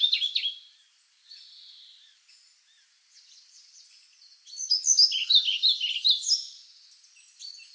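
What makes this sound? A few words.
songbird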